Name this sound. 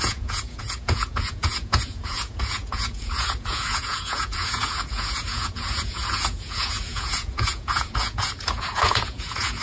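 paintbrush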